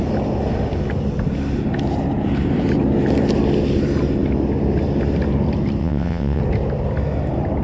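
A low, steady engine hum that swells slightly a few seconds in and then eases, with wind on the microphone. A few faint clicks come from the fishing reel being handled.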